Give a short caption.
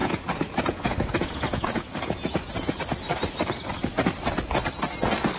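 Hoofbeats of a ridden Icelandic horse on a sand arena.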